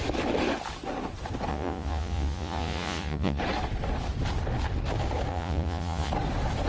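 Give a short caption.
Snowboard edges and base scraping and chattering over hard-packed, icy snow while riding downhill, with a steady rush of wind over the microphone.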